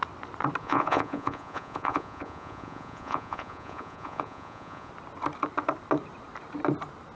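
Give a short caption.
Irregular taps and clicks from birds at a feeder.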